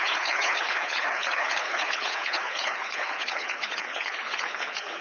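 Audience applauding: many hands clapping together, dying down toward the end.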